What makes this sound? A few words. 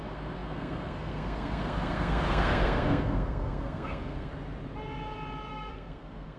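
vehicle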